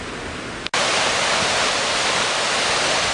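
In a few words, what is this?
stream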